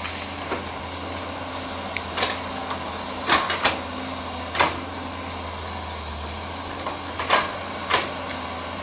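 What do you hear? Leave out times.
Caterpillar 320C L excavator's diesel engine running steadily with a low hum as the bucket tears through brush and small trees. Sharp cracks, snaps and knocks of breaking wood and the working bucket come in clusters.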